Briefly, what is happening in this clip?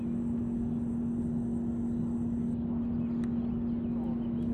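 Roadside ambience: a steady low hum throughout.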